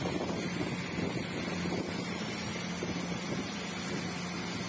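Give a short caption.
Workover rig machinery running steadily with a constant hum, with gusts of wind on the microphone.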